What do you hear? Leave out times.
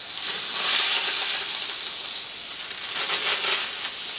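Aerosol tyre repair sealant can discharging through its hose as foam.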